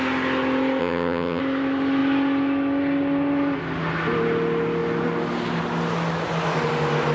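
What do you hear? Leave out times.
Cars lapping a race track at speed.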